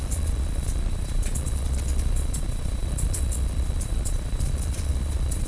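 Typing on a laptop keyboard with long fingernails: quick, irregular light clicks of nails and fingertips on the keys, over a steady low background hum.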